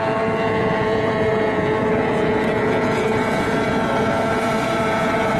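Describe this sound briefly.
Several outboard-powered racing runabouts running flat out together, their engines making a steady, high-pitched, overlapping whine whose pitches drift slowly.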